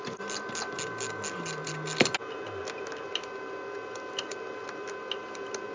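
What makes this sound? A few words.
ratchet wrench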